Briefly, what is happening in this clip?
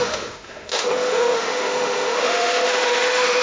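Electric hand mixer running, its beaters whisking butter, icing sugar and cream cheese into butter icing in a stainless steel bowl.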